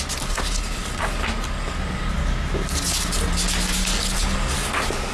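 Paper pages of a thick book being turned by hand: several short, sharp rustles and swishes over a low steady hum.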